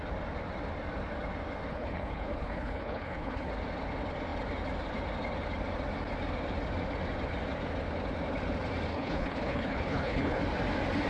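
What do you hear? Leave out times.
Class 47 diesel locomotive engine running under power as a loco-hauled train pulls away, the engine and rail noise growing steadily louder as it comes closer.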